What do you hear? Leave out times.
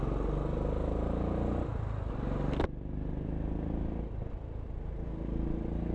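Royal Enfield Classic 350's single-cylinder engine running through a newly fitted aftermarket exhaust as the motorcycle accelerates through the gears.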